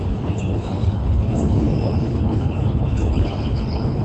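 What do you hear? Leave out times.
Steady low rumble of a Boeing 787-8 Dreamliner's GEnx jet engines passing overhead on approach, with small birds chirping again and again over it.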